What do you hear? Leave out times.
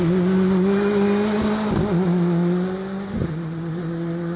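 Rally car's engine approaching from afar, its note dropping as it slows for a gravel hairpin.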